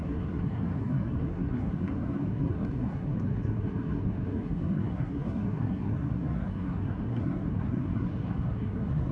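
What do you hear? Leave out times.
Boeing 737-800's CFM56-7B turbofan engines and airflow in flight, heard from inside the cabin over the wing: a steady, even roar, mostly low rumble, with a few faint steady whines on top.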